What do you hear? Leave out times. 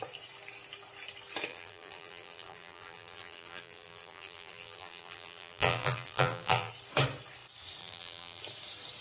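Chicken pieces sizzling in a frying pan while a wooden spatula stirs them, clacking and scraping against the pan.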